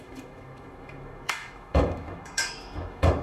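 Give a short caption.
Chopsticks clinking and knocking against a stainless steel mixing bowl while tossing salted eggplant with herbs.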